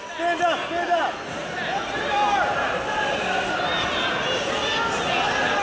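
A man shouting short calls for about the first second, then many voices of a crowd shouting and talking over one another in a large hall.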